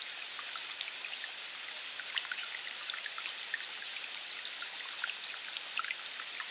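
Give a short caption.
Steady rain falling on wet ground and a puddle: an even hiss with many separate drop splashes ticking through it at irregular moments.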